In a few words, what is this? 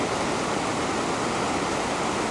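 river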